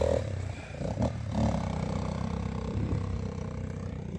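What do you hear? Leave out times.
Dirt bike engine running close by, steady.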